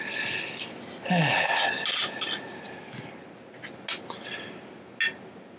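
A glass gin bottle being handled and its screw cap twisted off, with glassware set down: a scatter of sharp clicks and short scrapes.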